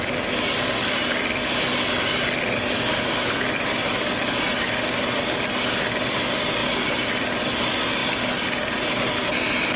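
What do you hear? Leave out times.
Electric hand mixer running steadily, its twin beaters whipping double cream, with a constant motor hum and a swishing whir from the beaters in the thickening cream.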